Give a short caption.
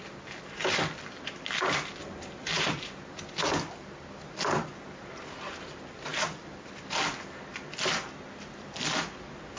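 Kitchen knife cutting through a wedge of cabbage on a plastic cutting board.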